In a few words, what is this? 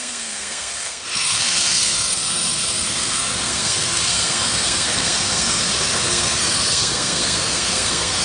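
steam locomotive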